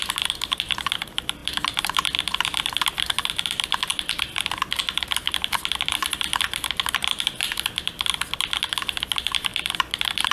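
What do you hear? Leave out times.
Continuous, dense typing on a KBDFans D60 HHKB-layout custom mechanical keyboard with C3 Equalz Tangerine linear switches on an FR4 plate and GMK Laser doubleshot ABS keycaps.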